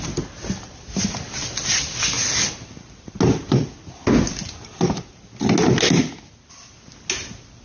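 A plastic J1772 charging connector being handled and pushed into an electric car's charge port: faint handling noise, then a string of sharp plastic clicks and knocks, most of them in a cluster about five and a half seconds in, as the handle seats and latches.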